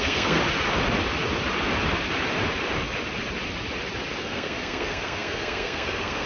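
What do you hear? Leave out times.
Ocean surf breaking and washing up the shore, a continuous roar of foaming water that swells and eases as the waves come in, with wind buffeting the microphone.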